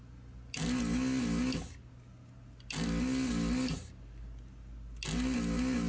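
Electric vacuum desoldering gun's pump running in three bursts of about a second each, a wavering buzz that starts and stops abruptly, sucking the solder off the pins of a mouse click switch to free it from the board.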